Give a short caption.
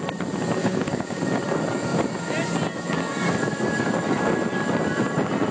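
Loud, steady wind buffeting the microphone on the open deck of a speedboat at high speed, over the boat's engine and rushing water.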